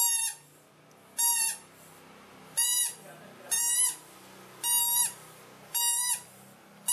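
Squeaky toy ball giving a series of seven short, high, even-pitched tweeting squeaks, about one a second.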